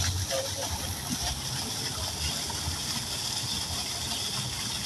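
Koi pond water: a steady hiss of running water, with faint small splashes as the koi stir the surface.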